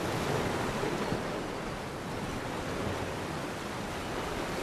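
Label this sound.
ocean waves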